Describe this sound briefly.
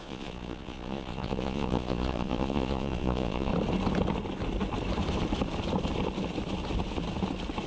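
Mountain bike rolling fast down a dirt trail: continuous tyre and drivetrain noise with a steady hum, wind on the microphone and a few sharp knocks over rough ground.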